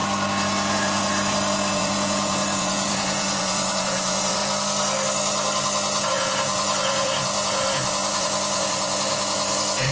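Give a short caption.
Adept CIM Centre CNC milling machine running steadily as its spindle-driven cutter carves a 3D relief into a block of hardwood.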